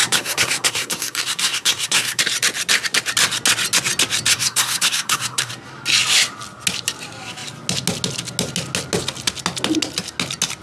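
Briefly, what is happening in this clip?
Steel trowel scraping and tapping on wet cement mortar as it is worked into a steel hexagon mould and smoothed flat: runs of quick, sharp scrapes and clicks with a couple of short pauses.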